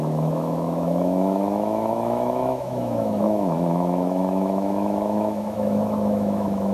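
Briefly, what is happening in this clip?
Exhaust of a Peugeot 206 2.0 HDi four-cylinder turbodiesel under way.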